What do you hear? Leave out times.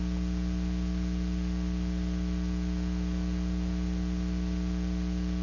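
Steady electrical mains hum with faint hiss, the background of a silent film's soundtrack, with nothing else to be heard.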